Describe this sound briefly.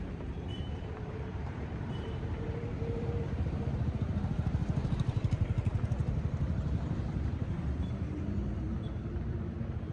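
Road traffic passing close by on a rough dirt road.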